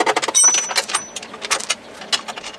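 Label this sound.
welding arc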